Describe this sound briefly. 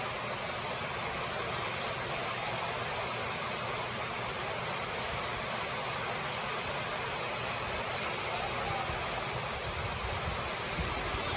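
Heavy hurricane rain on the barn roof, a steady rushing hiss.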